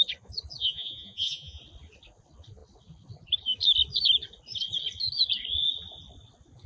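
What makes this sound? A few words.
songbird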